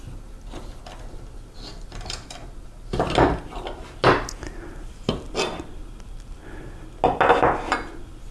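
An Allen wrench and the parts of metal CNC spiked electric-unicycle pedals clinking and scraping as a pedal is taken apart. There are a few louder sharp knocks in the middle and a cluster of them near the end.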